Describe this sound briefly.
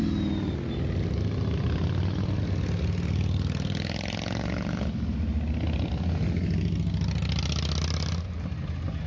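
Harley-Davidson motorcycles riding past one after another, their engines a steady low rumble that swells as each bike goes by, with some revving. Voices of a crowd are underneath.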